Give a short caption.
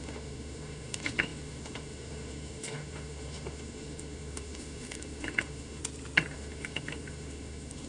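Whole bluegill deep-frying in a wok, the oil crackling and popping now and then with sharp clicks, over a steady low hum.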